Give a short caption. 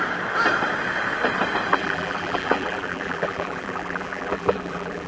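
Diesel railcar running along the track and moving away, its engine and wheel noise slowly fading, with scattered sharp clicks from the wheels and rails.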